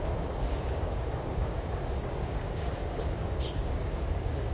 西湖, Lieyu Township - In the woods
Iron-wood, Birds singing, next to the lake's, Wind
Zoom H2n MS +XY
福建省, Mainland - Taiwan Border, 4 November, ~11:00